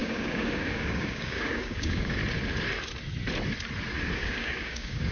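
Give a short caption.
Trek Rail 7 electric mountain bike being ridden along a dirt trail: tyres rolling and the bike rattling, under wind rushing over a chest-mounted action camera's microphone. The noise surges and eases with the ride, dropping briefly a few times.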